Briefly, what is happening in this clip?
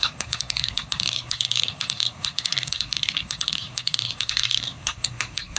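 Small plastic knockoff Lego bricks clicking and scraping as they are handled and pressed together.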